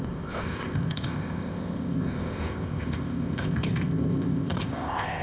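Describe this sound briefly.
Light metallic clicks and clinks of a bicycle chain and rear derailleur being handled as the chain is set on the smallest freewheel cog.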